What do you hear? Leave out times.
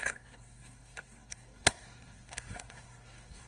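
Handling noise from a Parks Luger toy water gun's cardboard box and small plastic parts being picked up and turned over: scattered light clicks and short rustles.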